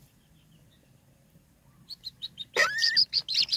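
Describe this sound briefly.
White-throated kingfisher nestlings begging for food from the parent at the nest: a rapid, continuous stream of high chirps.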